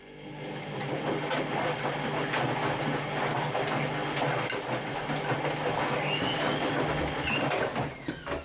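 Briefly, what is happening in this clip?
Whirlpool Primo 1406 UM front-loading washing machine turning its drum during a no-spin rinse: a motor hum with wet laundry and water sloshing and tumbling.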